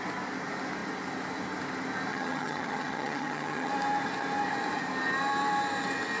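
Electric drive whine from a home-built self-balancing one-wheeled motorbike, starting about three and a half seconds in and growing louder as it comes closer, shifting up in pitch in small steps. Underneath is a steady background hiss.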